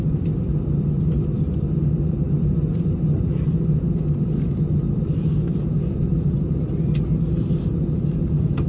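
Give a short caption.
Cabin noise of an Airbus A319's CFM56 jet engines idling, heard from a seat over the wing: a steady low hum and rumble.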